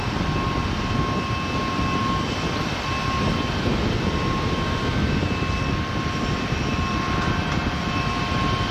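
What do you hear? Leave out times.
Steady mechanical drone with a low rumble.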